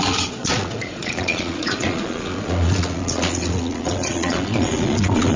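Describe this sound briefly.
Raw chicken drumsticks marinated in yogurt and turmeric handled in a stainless steel bowl.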